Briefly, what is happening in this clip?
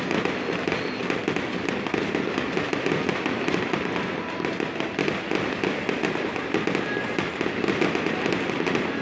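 Fireworks display with aerial shells bursting over tall sparking fountains: a dense, continuous stream of rapid pops and crackles with no let-up.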